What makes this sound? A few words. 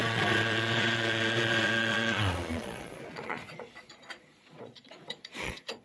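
winch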